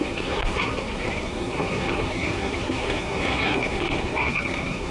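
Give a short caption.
A steady night chorus of frogs croaking in a swamp, pulsing without a break.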